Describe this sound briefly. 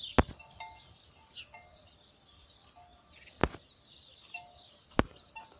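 Small birds twittering and chirping continuously in a dense chorus.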